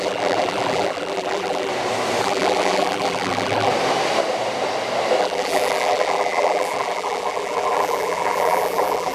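JR East E233 series 7000 electric commuter train pulling out of the station, its cars rolling past close by with a loud, steady rumble of wheels on rails.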